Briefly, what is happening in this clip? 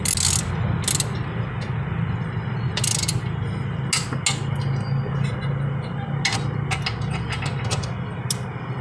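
Hand ratchet wrench clicking in short irregular runs, with sharp metal tool clinks, as bolts on an engine cylinder head are turned. A steady low hum runs underneath.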